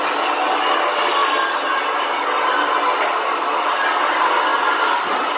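Steady hiss and rumble of busy outdoor ambience picked up by a handheld camcorder microphone, with a brief click under half a second in.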